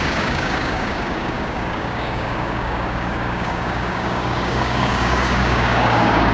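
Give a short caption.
Road traffic.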